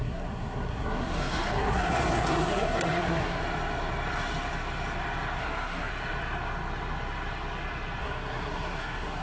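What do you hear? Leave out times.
Road vehicle noise: a steady low rumble.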